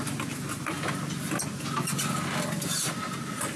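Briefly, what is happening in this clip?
A handful of faint, scattered clicks and light handling noises as a spin-on diesel fuel filter is loosened with a filter wrench, over a low steady hum.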